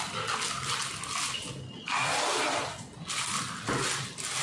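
Thin clear plastic bag crinkling and rustling in uneven bursts as it is handled and pulled off a takeaway drink cup.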